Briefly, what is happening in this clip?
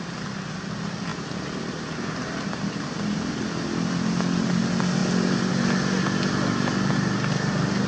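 Steady rain falling.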